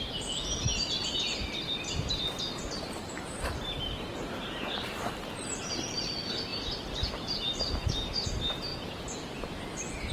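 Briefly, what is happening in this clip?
Several songbirds singing at once in a spring woodland, a dense overlapping chorus of quick, high, chirping phrases.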